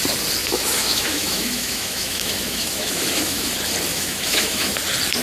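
Meat sizzling on an open electric contact grill: a steady hiss, with three short sharp clicks.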